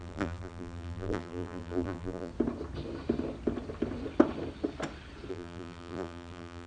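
Irregular light clicks and knocks from a Singer home sewing machine being worked by hand: the handwheel turned and the fabric shifted under the needle. The knocks come thickest in the middle, then thin out.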